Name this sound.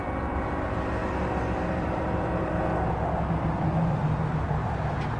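train horn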